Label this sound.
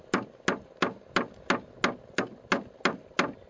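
oyster shell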